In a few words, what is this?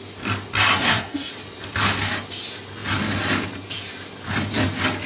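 laminate cutting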